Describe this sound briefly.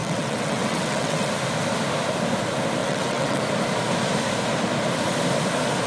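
Combine harvester running as it harvests dry corn, a steady engine and machinery drone that grows louder as it comes closer, with the tractor pulling the grain cart running alongside.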